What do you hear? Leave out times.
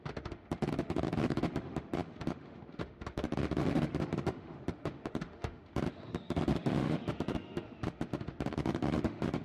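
Fireworks display.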